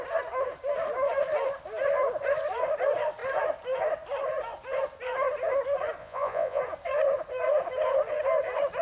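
A pack of rabbit dogs baying without a break, many voices overlapping, as they run a rabbit's trail.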